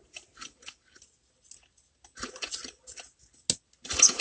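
Hands handling the small model engine and its ignition wiring: faint scattered clicks and small handling noises, with one sharp click a little after three and a half seconds and a short burst of handling noise about four seconds in.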